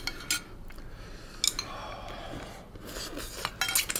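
Metal spoon and chopsticks clinking and scraping against glass bowls while eating rice and soup: scattered light clicks, with a quick run of clinks about three and a half seconds in.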